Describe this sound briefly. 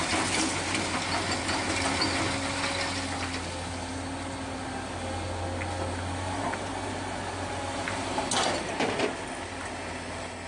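Excavator diesel engine running steadily close by, with a low hum throughout.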